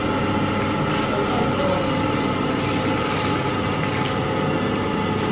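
Steady mechanical background hum, with faint crinkling of a chocolate bar wrapper being opened.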